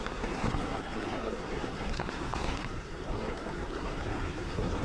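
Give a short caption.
River water flowing steadily, with a few faint clicks scattered through it.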